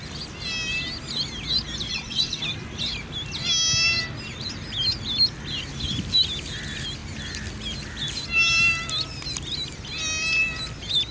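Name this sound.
kitten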